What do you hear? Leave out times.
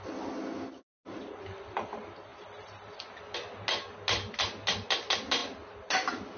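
Kitchen utensils knocking against a plastic sieve and bowl while green pani puri water is strained.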